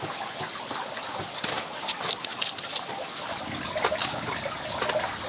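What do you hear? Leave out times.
Large kitchen knife cutting through firm green fruit, with repeated sharp clicks of the blade on a wooden chopping board, over a steady background rush.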